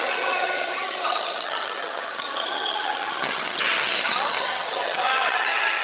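Futsal game sounds in a reverberant sports hall: players and spectators calling out, with two sharp knocks of the ball being struck, about three and a half and four and a half seconds in.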